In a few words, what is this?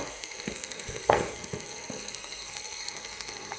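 robot motor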